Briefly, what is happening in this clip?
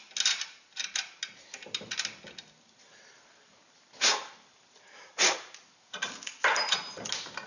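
Irregular clicking, scraping and rattling of a hand tap and tap wrench being turned back out of a freshly threaded hole in a plastic thermostat housing clamped in a vise.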